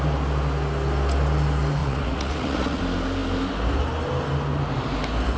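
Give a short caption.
Wheel loader's diesel engine running under load.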